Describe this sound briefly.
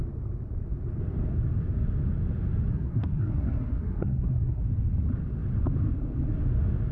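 Airflow buffeting the microphone of a pole-held camera during a tandem paraglider flight: a steady, loud low rumble of wind noise.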